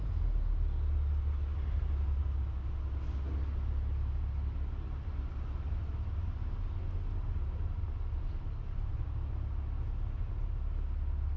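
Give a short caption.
City street ambience: a steady low rumble of traffic and street noise.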